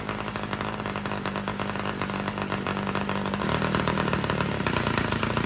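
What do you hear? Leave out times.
Homelite two-stroke string trimmer engine idling.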